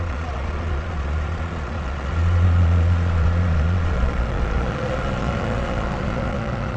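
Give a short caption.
Diesel engines of road-works machines, a small road roller and a wheel loader, running and moving at low speed.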